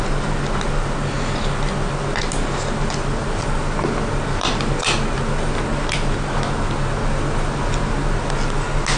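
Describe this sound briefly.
Sharp plastic clicks as AA batteries are seated in a CatEye HL-EL135 bicycle headlight's battery compartment and the plastic case is pressed shut.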